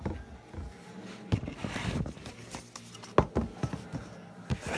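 Handling noise from a phone being moved about: scattered knocks and rustles, with a sharper pair of knocks about three and a half seconds in.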